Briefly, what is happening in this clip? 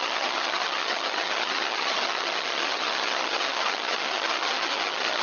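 Rain falling steadily on the plastic sheeting of a polytunnel, heard from inside as a dense, even hiss that does not change.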